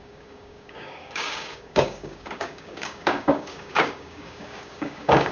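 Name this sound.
furniture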